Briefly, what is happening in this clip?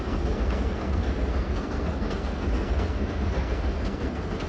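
New York City Subway 7 train running across the steel elevated viaduct overhead: a heavy rumble with wheels clattering over the rail joints.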